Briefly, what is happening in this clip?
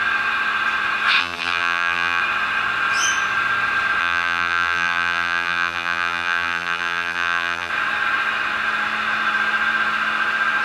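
HO scale model diesel locomotives pulling a train, a steady hum of several fixed tones.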